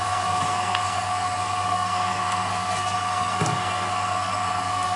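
Vacuum pump running steadily, a constant hum with a steady whine over it, pumping down a jam-jar vacuum chamber. A few light clicks of handling about halfway through and near the end.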